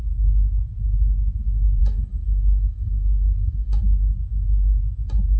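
Three sharp clicks of buttons being pressed on audio equipment, about two seconds apart, over a low steady hum and a faint high-pitched whine.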